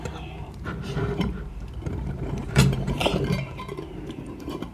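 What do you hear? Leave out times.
Stainless steel dinner plates clinking and scraping on a table.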